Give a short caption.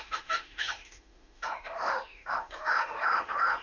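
Chukar partridges calling.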